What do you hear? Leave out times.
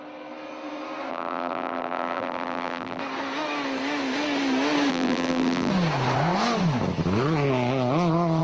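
Rally cars passing one after another at speed on tarmac.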